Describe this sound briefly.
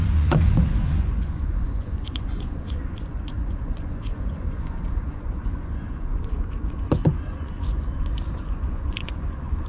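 Black kitten crunching dry kibble, heard as many small scattered clicks and crackles over a steady low rumble.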